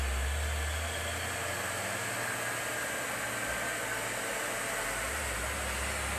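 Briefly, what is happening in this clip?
Diesel engine of a heavily loaded cargo truck labouring slowly up a steep hill, a steady low drone over the hiss of heavy rain and wet tyres.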